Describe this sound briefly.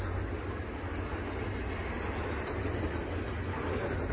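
Double-stack intermodal container cars rolling past at speed, a steady rumble with the steel wheels clicking and clattering on the rails.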